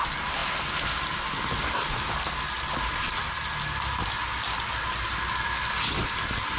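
Light rain pattering steadily on and around a wooden outdoor shower stall, with a few louder taps of drops or knocks: one right at the start, one about one and a half seconds in and one near the end.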